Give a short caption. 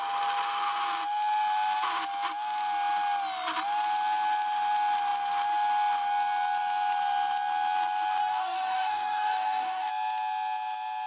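An RC model Audi TT's motor and spinning wheels during a held-in-place burnout, giving a loud, steady high-pitched whine.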